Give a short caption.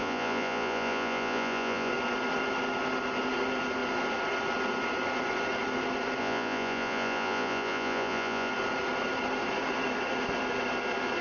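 Short Tucano's Garrett TPE331 turboprop engine and propeller droning steadily in cruise, heard on board: an even whine made of several held tones over a rushing noise, with no change in pitch or level.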